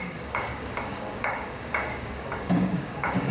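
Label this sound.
spatula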